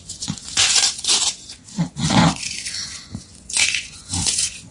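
Hard, dried bread being crumbled between the fingers into breadcrumbs, giving irregular dry crunches and crackles.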